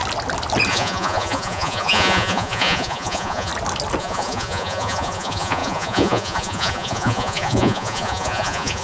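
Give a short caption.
Steady trickling of water, with a few knocks and bumps now and then.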